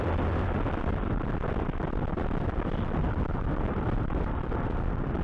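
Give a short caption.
Heavy wind buffeting on a motorcycle-mounted microphone at road speed, over the motorcycle's engine and road noise.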